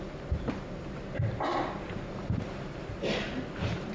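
Handling sounds at a lectern: a few dull knocks and two brief rustling swishes, like paper or book pages being shifted, about a second and a half and about three seconds in.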